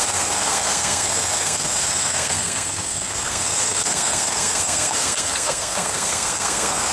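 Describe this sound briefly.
Hornby InterCity 125 model train running around the layout's track: a steady high-pitched hiss of motor and wheels on the rails, with scattered faint clicks.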